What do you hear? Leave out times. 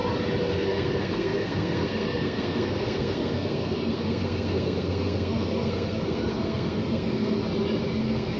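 Running noise inside a moving metro train car: a steady rumble of wheels on the track, with a few faint steady whining tones over it.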